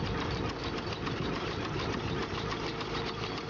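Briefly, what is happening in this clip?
Tractor engine running steadily as it pulls a potato digger through the soil, with a continual clatter from the digger.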